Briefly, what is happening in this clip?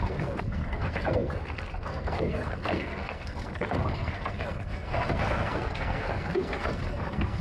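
Paddle strokes and water splashing around a one-person outrigger canoe moving through sea chop, the blade catching and splashing over and over with no steady beat.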